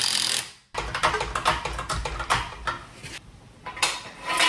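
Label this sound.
impact wrench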